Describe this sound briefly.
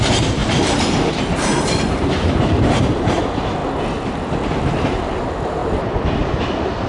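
SNCF electric multiple unit rolling away over the station tracks.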